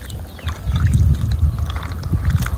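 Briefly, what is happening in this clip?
A spoon stirring thick seafood broth in a large clay pot, with scattered small wet clicks and taps.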